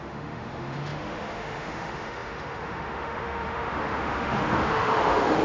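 Road traffic: a vehicle passing close by, its noise swelling to a peak about five seconds in and then falling away.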